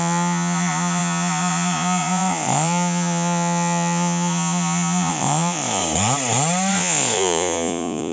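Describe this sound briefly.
Falcon chainsaw running at high revs, cutting into a rubber tree trunk, its engine note dipping and recovering as the chain bites.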